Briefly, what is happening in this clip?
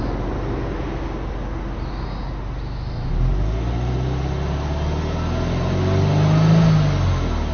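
Subaru Impreza WRX STI's turbocharged boxer flat-four idling steadily, heard at the exhaust tip.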